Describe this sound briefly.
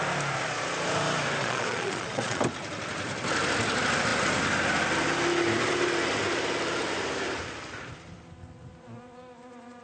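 Vehicle engine running while driving over a rough, unpaved road.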